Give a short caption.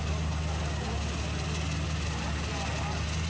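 A car engine idles steadily.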